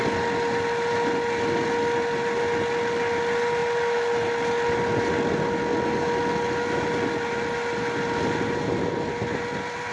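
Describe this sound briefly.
Green John Deere tractor and the tractor-drawn pumpkin seed harvester it powers, running steadily.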